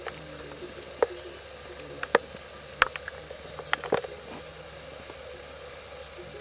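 Steady outdoor hiss with a handful of short, sharp clicks and knocks clustered between about one and four seconds in.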